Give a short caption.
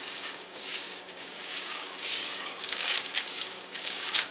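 Ritz crackers being crushed inside their plastic sleeve: crinkling wrapper and crunching crackers as the crumbs are poured out.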